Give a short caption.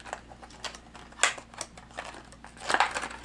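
Plastic lure packaging being opened by hand: irregular crinkling and clicking of stiff plastic, with a few louder snaps, as a hollow-body frog lure is worked out of its box.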